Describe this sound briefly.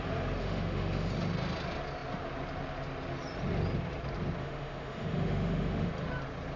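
Farm loader's engine running steadily under load, heard from inside the cab while it lifts and carries large square alfalfa bales on a bale fork.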